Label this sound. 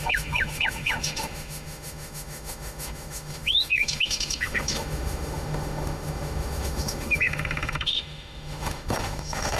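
crow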